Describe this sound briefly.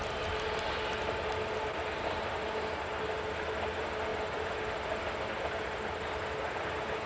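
SOO Line diesel locomotives hauling a freight train, their engines droning steadily over the continuous rumble of the train.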